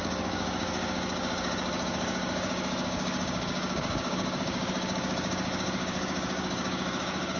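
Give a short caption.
Emax 10 hp belt-driven air compressor pump running steadily under load.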